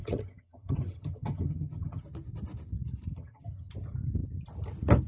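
A knife cutting bait on a wooden board in a small boat gives irregular knocks and clicks, the loudest about five seconds in, over a steady low rumble.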